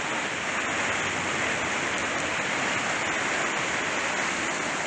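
Fast-flowing flood water rushing through the gap under a bridge as churning white water: a loud, steady rush with no let-up.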